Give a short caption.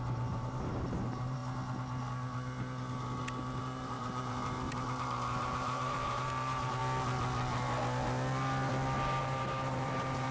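Snowmobile engine running at low speed, a steady drone that grows louder as the sled comes close.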